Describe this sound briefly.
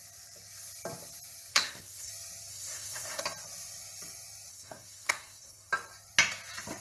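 Wooden spoon stirring and scraping diced pancetta with butter and flour in a pan, knocking against the pan at irregular intervals.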